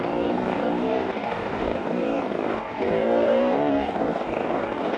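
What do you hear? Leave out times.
Off-road vehicle engine under constant throttle changes on a rough trail, its pitch rising and falling again and again as it revs up and backs off.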